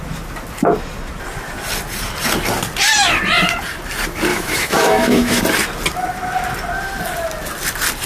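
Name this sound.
chicken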